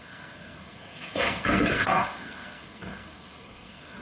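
Spoon scraping and knocking against a clay pot and a ceramic plate while serving mashed tapioca, with two sharp knocks about half a second apart in the middle.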